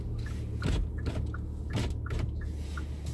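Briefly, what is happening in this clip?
Steady low hum inside a car cabin.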